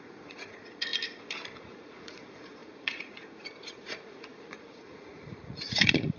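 Light metallic clinks and scrapes, a few scattered ones, from a steel rod and tongs working pieces of metal in a small smelting crucible. Near the end comes a louder burst of rustling and low thumps.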